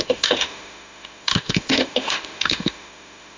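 Computer keyboard keys and mouse buttons clicking in three short quick clusters, with pauses between.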